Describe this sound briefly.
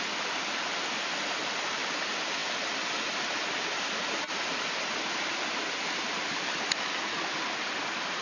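Steady rushing and splashing of a waterfall: several thin cascades spilling down a layered rock face into a shallow pool.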